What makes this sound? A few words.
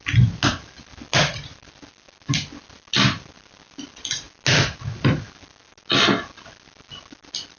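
plastic construction toy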